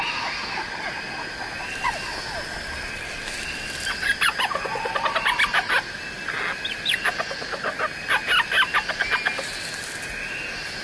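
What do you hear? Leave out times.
Birds calling in many short chirps over a steady high hum.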